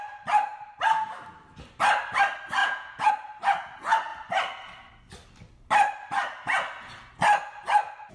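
A small white fluffy dog barking in quick, high-pitched yaps, in runs of several barks with short pauses between, about sixteen barks in all.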